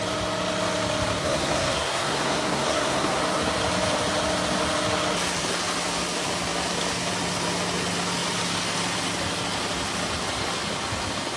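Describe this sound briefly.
Tractor engine running steadily under load, driving a SlurryKat vacuum tanker's high-pressure pump, with the steady hiss of the pump's water cannon jet.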